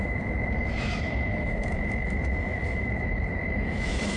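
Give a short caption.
A cricket-like insect trilling on one steady high note, over faint outdoor background hiss. There are three brief rustles.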